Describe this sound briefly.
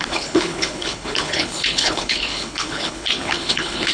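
Two people chewing and smacking their lips while eating rice and pork with their hands: many irregular wet clicks and smacks.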